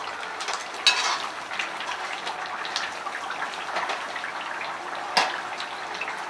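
Chicken korma gravy sizzling in a metal kadai while a slotted spoon stirs it, with light scraping and two sharper clinks of the spoon on the pan, about half a second in and past the middle.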